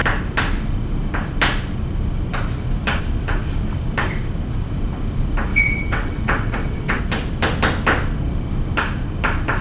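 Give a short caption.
Chalk writing on a blackboard: many short, irregular taps and scrapes of the chalk as letters are formed.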